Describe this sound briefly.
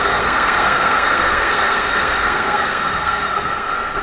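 Honda MSX125's single-cylinder four-stroke engine running under way, rising in pitch a few times as it accelerates, under a steady rush of wind and road noise.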